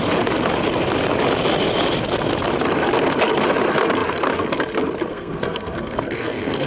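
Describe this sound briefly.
Mountain bike descending a rocky gravel trail: a constant rattle and clatter of the bike and its mounted camera shaking over the stones, with the tyres crunching on loose gravel.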